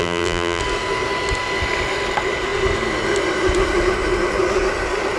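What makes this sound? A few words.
RC car motor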